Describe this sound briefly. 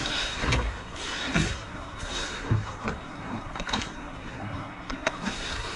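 Water sloshing and splashing against a kayak's hull in irregular surges, with a few sharp slaps, over light wind on the microphone.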